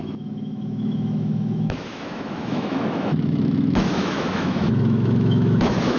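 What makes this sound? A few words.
tank gun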